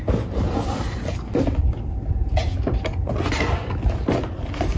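A LEGO set's cardboard box and packaging being handled: a few light knocks and taps with soft rustling between them.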